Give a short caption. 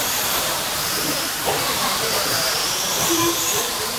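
Electric RC stadium trucks racing over a dirt track: a steady hiss of motors and tyres, with high-pitched motor whines that rise and fall as the trucks speed up and slow down.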